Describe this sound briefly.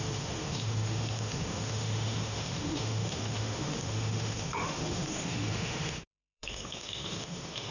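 Battered banana fritters deep-frying in hot oil in a wok: a steady sizzle with a few scattered pops.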